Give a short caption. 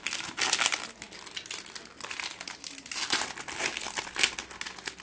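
Foil trading-card packet being torn open and crinkled by hand.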